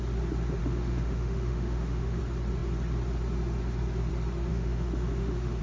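Steady low mechanical hum with an even hiss behind it, unchanging throughout.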